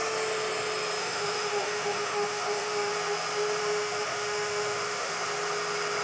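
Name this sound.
bandsaw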